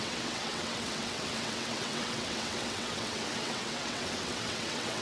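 Steady, even rushing noise with a faint steady hum underneath, with no distinct events.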